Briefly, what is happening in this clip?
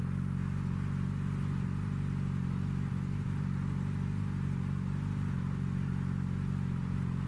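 2014 Yamaha R6's 600 cc inline-four idling steadily through an aftermarket Two Brothers Black Series exhaust, with no revving.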